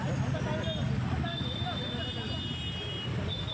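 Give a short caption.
Many voices talking at once over steady street traffic noise.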